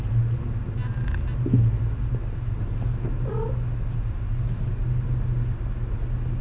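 Cats purring, a low steady rumble, with one short kitten mew about halfway through.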